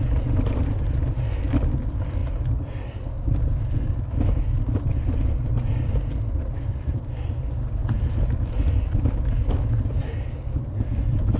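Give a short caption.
Wind rumbling and buffeting on the microphone of a camera riding along on an e-bike, with a few faint knocks.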